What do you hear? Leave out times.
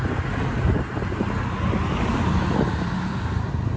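Motorcycle riding through city traffic.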